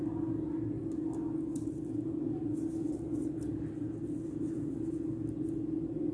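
Small buckyball magnet balls clicking faintly as they are snapped into place one by one, several separate clicks about a second apart, over a steady low hum.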